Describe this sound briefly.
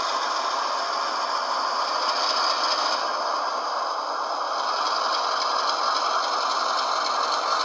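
HO scale model diesel locomotive running along the track, a steady mechanical rattle of its motor, gears and wheels on the rails.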